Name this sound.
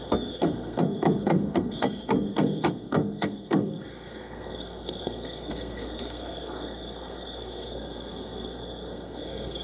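hammer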